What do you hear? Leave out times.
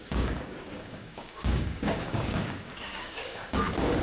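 Boxing gloves landing punches in sparring: a dozen or so sharp thuds and slaps at irregular intervals, some in quick pairs.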